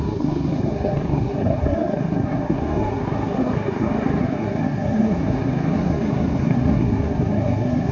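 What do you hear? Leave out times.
Duricut 820 walk-behind lawn mower's 159cc engine running steadily under load while cutting grass.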